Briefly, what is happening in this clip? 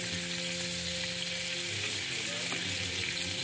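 Butter and marinade sizzling steadily in a ridged grill pan under skewered pineapple cubes frying over a medium gas flame.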